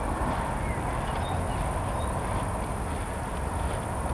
Toužimská, Praha-Letňany, Česko - Roller-skaters in forest park Letňany
Summer evening in a park. Joggers and roller skaters, crickets and birds, cars in the background.
Zoom H2n, 2CH, handheld.